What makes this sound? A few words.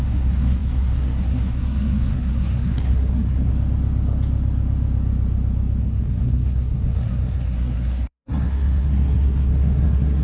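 car engine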